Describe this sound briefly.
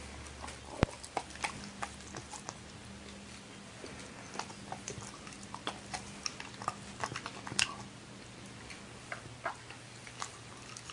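A dog chewing banana: soft, wet mouth clicks and smacks at irregular intervals.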